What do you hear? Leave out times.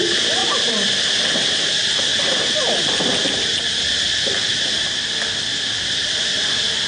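Steady, high-pitched drone of an insect chorus.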